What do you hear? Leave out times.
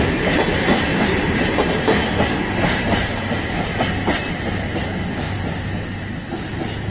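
Freight train of cement tank wagons pulling out and rolling past, with dense clickety-clack of the wheels over the rail joints above a steady low rumble.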